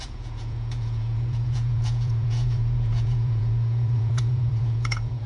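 A steady low hum with a scatter of small wet clicks and smacks from kittens licking and eating canned wet food off a hand, including a quick cluster of clicks about five seconds in.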